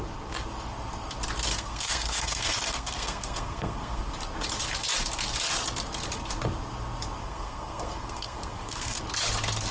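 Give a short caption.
Foil wrappers of Panini Contenders football card packs being torn open by hand, one pack after another.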